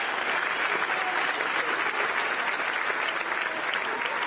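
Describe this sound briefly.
Large audience applauding: dense, steady clapping with voices mixed in.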